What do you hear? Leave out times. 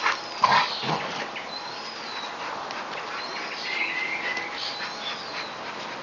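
Bernese Mountain Dogs, an adult and a puppy, play-fighting.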